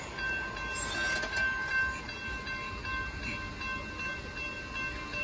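Railroad crossing bell ringing with steady, evenly pulsing high tones, over a low rumble from the approaching freight train.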